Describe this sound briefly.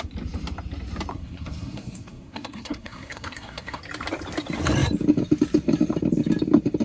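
Mr. Coffee drip coffee maker brewing under full heater load.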